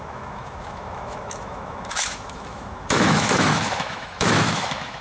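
Magazine-fed shotgun fired three times in quick succession, starting about three seconds in, the shots under a second and a half apart. Each loud blast is followed by a long echoing tail.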